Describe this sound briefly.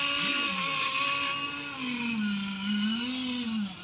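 Several radio-controlled model boat engines running at high revs together, their pitch swooping up and down as they rev and ease off.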